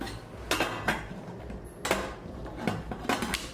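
Locking lid of a stainless steel Premier pressure cooker being worked by hand: a series of sharp, irregular metallic clicks and clacks, some ringing briefly.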